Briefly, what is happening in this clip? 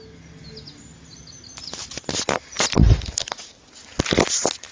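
Handling noise close to the microphone: bursts of rustling and clicking.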